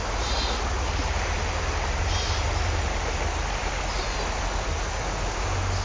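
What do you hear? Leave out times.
Shallow creek water running over a rocky bed, a steady rushing hiss, with a low rumble underneath.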